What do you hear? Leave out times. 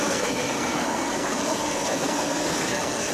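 Freight train of tank cars rolling past at close range: a steady, loud rumble and rattle of steel wheels on rail, with a few faint steady whining tones running through it.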